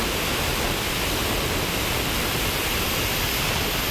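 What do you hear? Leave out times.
Air rushing steadily over the onboard camera of a radio-controlled model plane in flight, with a thin, high motor whine on top.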